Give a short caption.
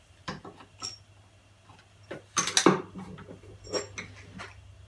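Hand tools and metal parts clinking and tapping against a compressed-air engine's cylinder as it is put back together. The sound is a series of irregular clicks and knocks.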